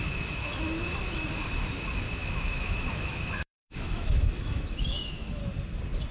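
Village outdoor ambience: a low rumble on the microphone under a steady high-pitched whine, cutting out completely for about a quarter of a second a little after three seconds in. Near the end a bird gives two short bursts of falling, chirping calls.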